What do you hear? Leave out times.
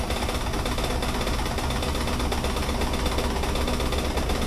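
Steady low mechanical rumble and hum, like a machine running.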